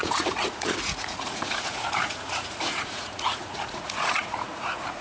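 English bulldogs making short, irregular breathing noises as they chase and scuffle over a football.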